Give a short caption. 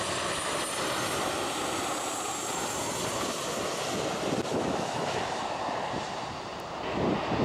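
An ATR twin-turboprop airliner running on the runway, its engines droning with a steady propeller tone.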